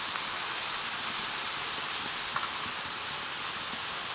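Mixed vegetables sizzling steadily in hot oil and spices in an iron kadai, a continuous hiss, with a few faint ticks as chopped greens are piled on top.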